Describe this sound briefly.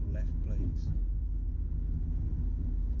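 Steady low rumble of a car being driven, engine and tyre noise heard from inside the cabin.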